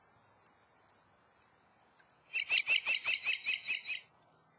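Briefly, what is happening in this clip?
American robin singing.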